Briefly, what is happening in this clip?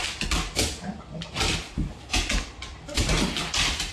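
Scuffling on a hardwood floor: a Doberman's claws clicking and scrabbling in bursts of quick clicks as it lunges and dances around a rooster.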